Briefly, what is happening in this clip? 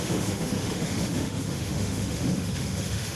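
A loud, steady rushing noise, heaviest in the low end, cuts in abruptly out of silence and holds an even level throughout.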